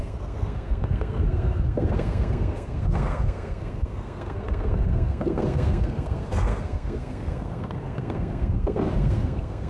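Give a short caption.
Sculling oars of a double scull rowed full slide with square blades.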